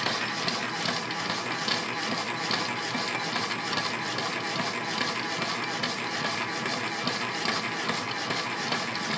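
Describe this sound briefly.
Restored Keller Jefferson model 601 power hacksaw running, its blade sawing through 1 1/8-inch aluminum bar: a steady, even mechanical sawing noise.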